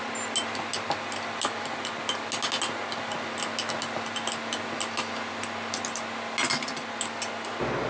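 Metal spoon clinking against a small glass bowl while stirring gelatin to dissolve it, in light, irregular clicks with a quick run of four near the middle.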